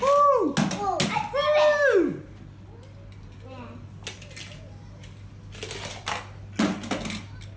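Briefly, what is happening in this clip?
Small toy cars clattering down a plastic toy garage ramp, with sharp plastic clacks and knocks.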